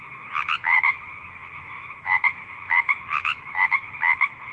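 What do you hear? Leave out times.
Tree frogs calling in a chorus.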